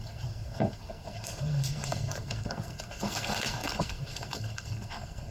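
Hand tearing fibrous palm-trunk pith apart: faint crackling with a few sharp snaps.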